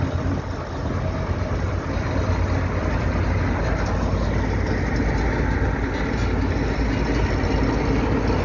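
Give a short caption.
Combine harvester engine idling steadily.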